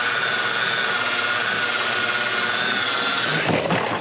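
Electric rotary polisher running with a steady high motor whine as its foam pad buffs compound into a fibreglass panel. Near the end the whine lifts slightly as the pad comes off, and there is a knock and clatter as the panel tips off its support.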